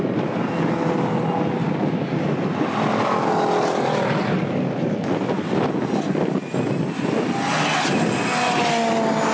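Cars lapping a racing circuit, their engines revving and changing pitch as they pass, over a steady wash of engine and tyre noise. Passing engine notes stand out about three seconds in and again near the end.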